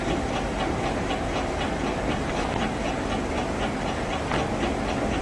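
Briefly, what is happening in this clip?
Pileated woodpecker pecking at a suet cake in a wire cage feeder: faint, rapid tapping throughout.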